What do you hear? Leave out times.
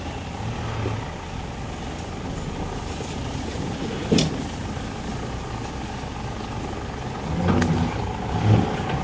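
Ford Ranger 4x4 pickup's engine running at low revs as it crawls along a muddy, rutted off-road trail.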